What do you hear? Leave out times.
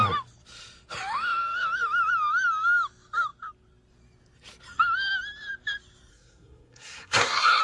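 A person's high-pitched, wavering, wheezy vocal squeals in three stretches with silent gaps.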